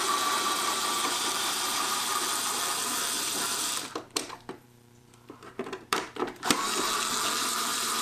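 Cordless power screwdriver running in two spells of about four seconds each, unscrewing the rear access-cover screws. In the pause between, a few sharp clicks come from the bit and screws being handled.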